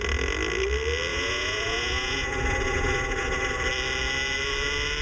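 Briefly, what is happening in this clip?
Electric cafe-racer motorcycle's motor whining as it pulls away.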